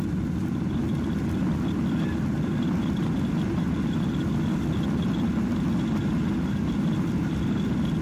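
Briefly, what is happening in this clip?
Loud, steady low rumble of a jet airliner heard from inside the passenger cabin during landing.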